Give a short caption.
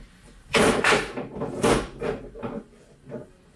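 Table football game: the ball and the spinning rods' players knocking and clacking against the table in quick flurries of sharp hits, with short near-quiet pauses between rallies.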